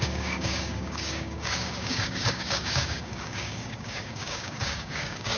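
Gloved hands rolling bread dough up on a wooden pastry board: a run of soft, irregular rubbing and brushing strokes as the dough triangle is rolled into a crescent roll.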